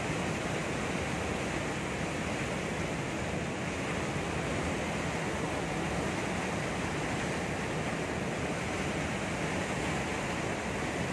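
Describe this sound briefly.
Fast mountain river rushing over boulders in white-water rapids: a loud, steady rush of water.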